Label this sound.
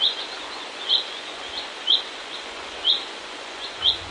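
bird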